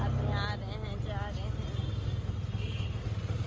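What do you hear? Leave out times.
Auto-rickshaw engine heard from inside the open passenger cab while it drives, a steady low drone that eases off and picks up again a few times as the rickshaw slows and speeds up in traffic.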